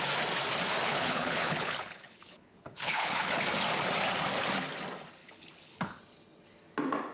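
Water poured from a plastic bucket into the wash tub of a semi-automatic top-loading washing machine, splashing onto the tub floor as the tub fills: two pours of a couple of seconds each with a short break between. Then softer sloshing, with a couple of small knocks near the end.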